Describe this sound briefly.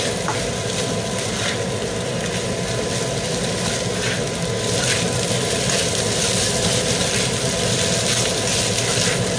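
Fried rice with egg and canned mackerel sizzling in a nonstick wok on high heat while a spatula stirs and scrapes through it, over a steady low hum.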